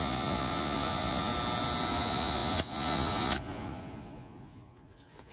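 Electric heat-strip section of an air handler running, with a steady electrical hum and buzz from the worn top heat contactor. A sharp click comes about three and a half seconds in, and the running noise then dies away.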